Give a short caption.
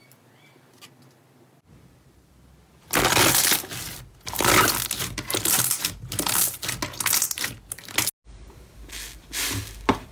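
Hands pressing and breaking crunchy iceberg slime, a dried crust over soft slime.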